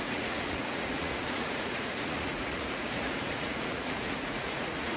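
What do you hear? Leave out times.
Heavy monsoon rain pouring down in a steady, even rush that holds at one level throughout.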